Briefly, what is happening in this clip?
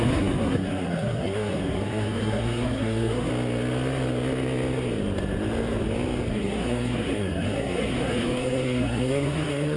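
KTM quad's single-cylinder four-stroke engine heard from the rider's seat, revving up and falling back again and again as the quad is ridden hard over snow. There is one sharp knock late on.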